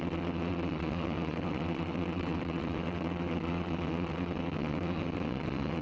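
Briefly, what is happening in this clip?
Quadcopter's electric motors and propellers running steadily, heard through the camera mounted on the craft as a dense multi-tone hum.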